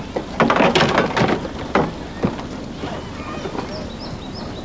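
Cardboard box dropped into a plastic wheelie bin: a clatter of knocks and rattles for about a second and a half, then one more knock. Birds chirp faintly after it.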